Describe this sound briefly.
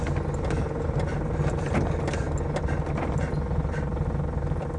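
Car engine idling steadily, heard from inside the cabin, with a few faint clicks.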